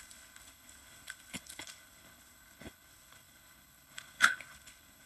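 Husky puppies at play on gravel: faint pattering and scuffling, and about four and a half seconds in a single short, sharp yip.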